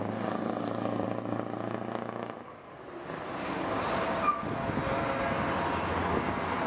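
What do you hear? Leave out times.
Scania V8 trucks with straight-piped exhausts, a 164 and an R-series among them, driving past and pulling away in several separate takes.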